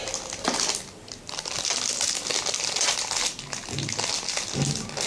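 Crinkly wrapping being handled as jewellery is sorted, in irregular rustling crackles.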